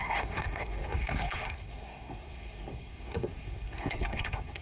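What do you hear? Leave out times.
Irregular clicks, rattles and rustling from hands working among the plastic trim and wiring of a car's opened centre console.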